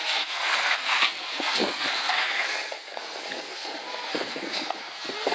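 Skis scraping and hissing over packed, ridged snow while the skier descends, a crackly rush that is loudest for the first half and then eases off.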